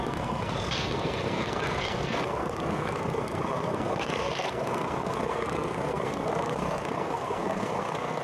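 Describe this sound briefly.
Steady, broad outdoor rumble of engine and wind-like noise.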